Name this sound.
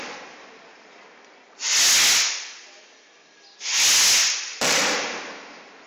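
fireworks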